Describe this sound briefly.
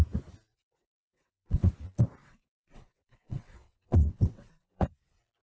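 Computer keyboard keystrokes picked up by the microphone as dull knocks, coming irregularly in small clusters.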